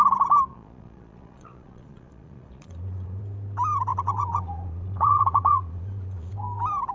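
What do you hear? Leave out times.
Zebra dove (perkutut) cooing.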